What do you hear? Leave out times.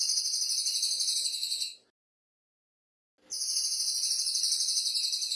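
Cililin (crested jay) giving its high, very fast rattling call in long bursts.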